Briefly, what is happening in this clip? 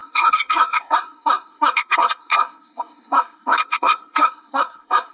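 Common moorhen calls played as a bird-lure recording.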